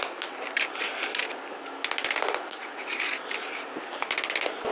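Interlocking Ribtrax plastic floor tiles clicking and rattling as they are laid and fitted together. A few single clicks come first, then two quick runs of rapid clicks, one about two seconds in and one just after four seconds.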